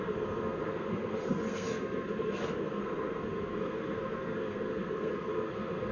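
Steady low machine hum filling a camper van's cabin, with a couple of short eating and tableware noises at the table about one and a half seconds in.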